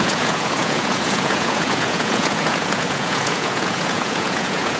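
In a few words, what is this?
rain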